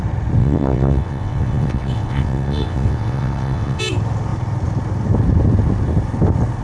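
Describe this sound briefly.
Engine of a truck loaded with sugarcane running steadily as it drives along a rough dirt track.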